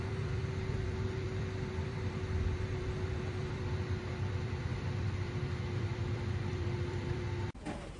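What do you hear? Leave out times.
Steady cabin noise inside a Boeing 757-200 taxiing in to the gate.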